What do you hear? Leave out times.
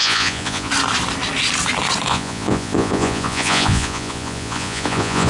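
Glossy pages of a thick photo book being handled and turned.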